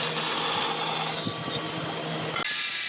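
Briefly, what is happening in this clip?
Woodworking tools working on wood.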